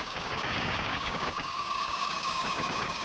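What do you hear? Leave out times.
Wind rushing over the handlebar camera's microphone as a Sur-Ron X electric dirt bike rides at speed.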